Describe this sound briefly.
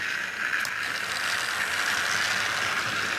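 Battery-powered TrackMaster motorized toy engine (gold Thomas pulling a truck) whirring steadily as its small motor and gears drive it along plastic track.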